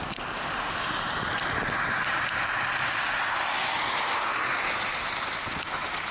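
Boeing 747-400's four jet engines at take-off power during the take-off roll, heard from a distance as a steady rushing roar that swells in the middle and eases slightly as the airliner rotates.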